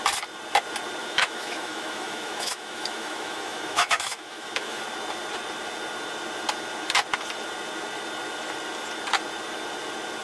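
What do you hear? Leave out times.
Cordless drill boring pocket holes in a pine board held in a Kreg pocket-hole jig.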